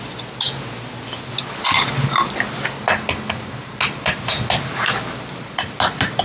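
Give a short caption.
A few scattered metal clicks.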